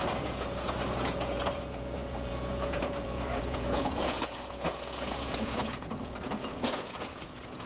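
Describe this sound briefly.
Link-Belt hydraulic excavator demolishing a brick house: the machine's engine runs steadily beneath repeated crunching, cracking and splintering as its arm tears through roof framing, wood and brick. A steady higher whine from the machine comes and goes.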